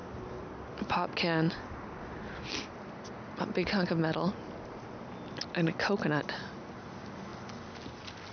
Montreal: Lachine Canal: Atwater bridge - Lachine Canal: Atwater bridge
There's Something under the bridge - An observation, made one evening in late February 2002. I have seen almost distressingly random objects abandoned on the ice under the bridge at other times--baby strollers, a single boot--but the coconut seemed worth noting. The other sound is indicative of the small sounds I hear in the winter along the canal--the wind in plastic bags hanging out of a garbage can or caught in a chain link fence, made soft by the snow and wind.
QC, Canada, February 2002